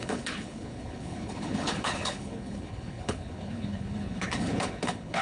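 Dishes and metal utensils clinking and clattering in short sharp knocks, thickest near the end, with a bird cooing low underneath.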